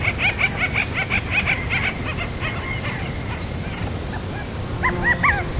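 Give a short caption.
Outdoor ambience with short, high animal calls that come in quick clusters several times, over a faint steady background.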